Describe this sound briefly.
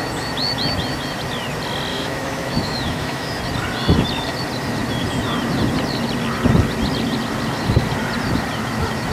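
Small birds chirping and singing over the faint low rumble of a diesel-hauled train pulling away into the distance.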